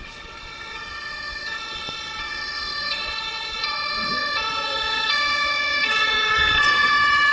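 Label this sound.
siren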